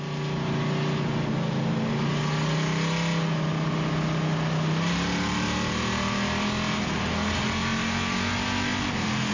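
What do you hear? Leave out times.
Plymouth Duster race car's engine at racing speed, heard from inside the cockpit. It climbs in pitch as the car accelerates down each straight and drops off as the driver lifts into the turns, several times over.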